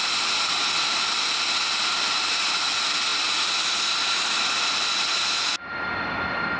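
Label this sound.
jet engine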